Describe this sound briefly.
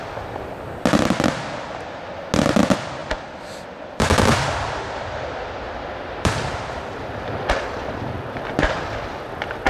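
Aerial firework shells bursting overhead.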